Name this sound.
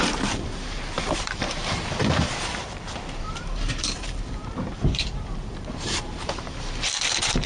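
plastic bag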